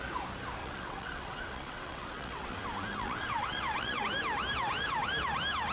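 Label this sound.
siren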